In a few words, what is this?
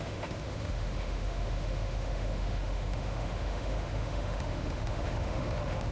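machine hum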